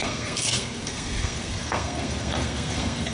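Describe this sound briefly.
A few sharp metallic clinks of hand tools.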